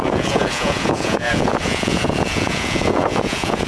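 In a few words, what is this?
hair clippers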